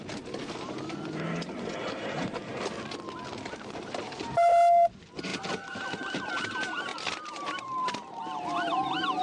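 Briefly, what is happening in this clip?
Police car sirens sounding.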